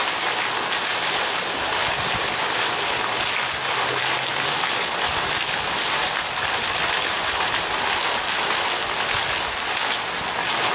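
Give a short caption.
Pond fountain jet spraying up and falling back onto the water surface: steady, unbroken splashing.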